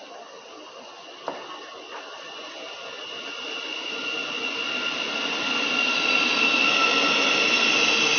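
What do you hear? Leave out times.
Thameslink Class 700 electric multiple unit approaching and running along the platform.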